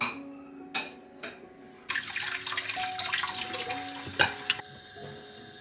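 Kitchen tap running into a stainless steel sink while ceramic dishes are rinsed. The water starts about one and a half seconds in after a few light clinks, two sharp dish clinks come near the middle, and the water then runs more softly.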